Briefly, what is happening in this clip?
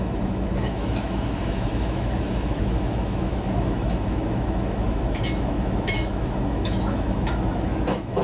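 Steady noise of a restaurant wok range and its exhaust hood, with a metal ladle clanking and scraping against the steel wok and food sizzling. The clanks come now and then.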